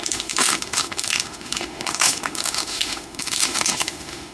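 Foil wrapper of an Upper Deck hockey card pack crinkling in the hands as the cards are pulled out of it, a string of short, sharp crackles that die away near the end.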